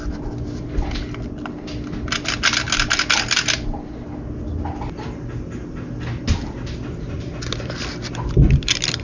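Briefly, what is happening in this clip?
Kitchen stand-in for batter work: an electric hand mixer whirring steadily in a bowl of cake batter.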